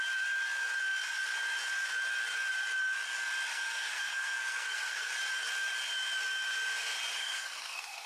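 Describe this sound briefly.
Electric variable-speed rotary buffer with a wool pad running at speed against car paint: a steady high whine.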